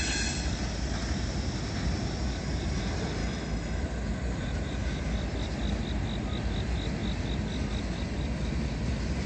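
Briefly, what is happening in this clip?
Freight train of tank cars rolling past with a steady low rumble.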